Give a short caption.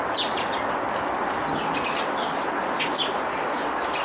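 Small songbirds chirping in many short, high calls, scattered irregularly over a steady background hiss.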